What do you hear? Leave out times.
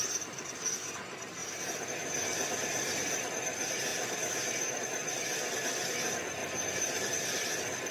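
Large manual lathe machining a big cast gear.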